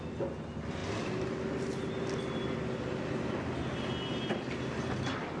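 Truck-mounted hydraulic crane running steadily as its boom is swung and lowered: a continuous engine and machinery rumble, with a held whine through the middle and a few sharp clanks.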